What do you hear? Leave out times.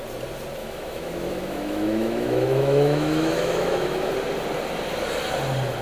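A car engine accelerating.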